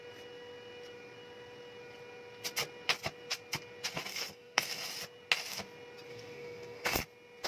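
Stick arc welder tacking a steel tube to a steel base plate: the arc crackles in a series of short, irregular bursts starting about three seconds in, each strike lasting a fraction of a second. A steady electrical hum runs underneath.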